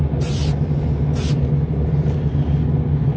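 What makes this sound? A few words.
spray can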